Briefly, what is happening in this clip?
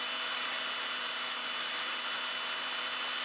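Electric drill running steadily at high speed with a high whine.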